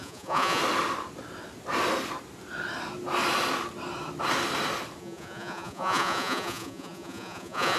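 A person blowing hard, short puffs of breath onto wet acrylic paint to push it across the canvas in a Dutch pour, about seven puffs, one every second and a half.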